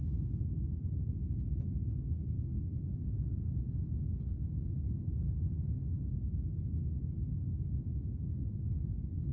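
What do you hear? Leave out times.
Boeing 777 takeoff heard from inside the passenger cabin: a steady, loud low rumble of the engines at takeoff power and the runway noise as the jet rolls down the runway and lifts off.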